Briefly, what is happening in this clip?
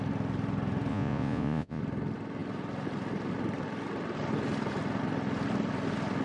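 Long-tail boat engine running steadily under way.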